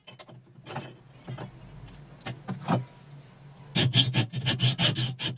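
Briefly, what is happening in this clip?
Hand hacksaw cutting metal square tubing clamped in a bench vise, in quick, even back-and-forth strokes.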